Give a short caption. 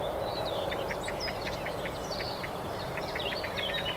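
Several birds singing and calling over a steady outdoor hiss.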